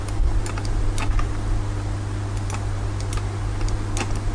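Scattered clicks of a computer mouse and keyboard, irregular and a few at a time, over a steady low hum.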